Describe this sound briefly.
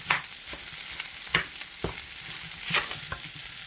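Shrimp and vegetable fried rice sizzling in a pan while a wooden spatula stirs it.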